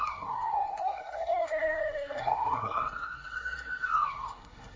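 Fire engine siren wailing, heard from inside the cab: the pitch falls slowly, rises again, then falls away and stops near the end.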